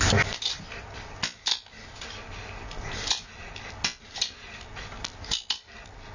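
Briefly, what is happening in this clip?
Scattered small metallic clicks and clinks of a soldering iron and screwdriver against an amplifier's circuit board and metal chassis while parts are desoldered.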